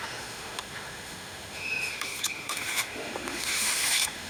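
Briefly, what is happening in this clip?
Spoon knocking and scraping inside a stainless-steel mixer-grinder jar as thick ground chutney is scooped out into a leaf bowl: a scatter of sharp clicks.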